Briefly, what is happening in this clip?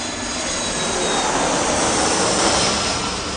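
Jet aircraft flying past.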